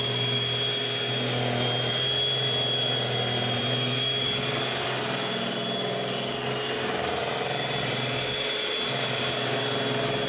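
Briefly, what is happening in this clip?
Electric hand mixer running steadily, its beaters whirring through a sugar, oil and egg mixture being creamed for cake batter. A constant high whine sits over a low motor hum that dips briefly a few times as the beaters move through the bowl.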